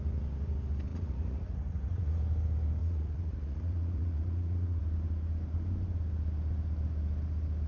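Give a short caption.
ATV engine running steadily at low speed with a constant low drone, heard from the rider's seat.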